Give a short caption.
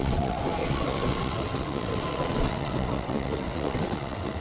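Keikyu electric trains passing over a level crossing at speed, their wheels clattering on the rails.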